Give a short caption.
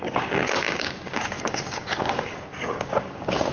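Pages of a large picture book being turned and handled: paper rustling.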